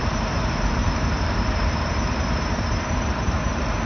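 An R179 subway train runs away along the elevated steel structure, making a steady low rumble with a thin high tone over it.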